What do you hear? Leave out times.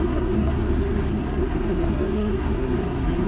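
A ketinting longboat's small engine running steadily at constant throttle, a continuous drone that holds one pitch.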